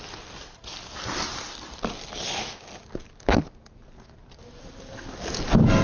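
Black plastic bag crinkling and tearing as it is cut and pulled off a large cardboard box, in a series of rustling strokes. Near the end comes a louder bump, then a short rising-and-falling pitched sound.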